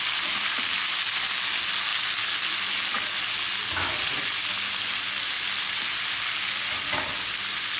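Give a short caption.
Vegetables sizzling in hot oil in a frying pan as they are stir-fried with a wooden spatula.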